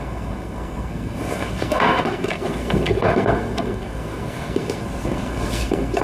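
The hard plastic case of a handheld VLP-2000 laser power meter being handled and set down on a table, giving sharp knocks about two seconds in and again around three seconds in, followed by lighter clicks as its front-panel buttons are pressed.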